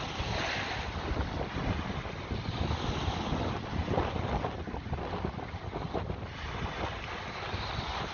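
Wind buffeting the microphone over small waves washing onto a sandy shore, the wash swelling about half a second in and again near the end.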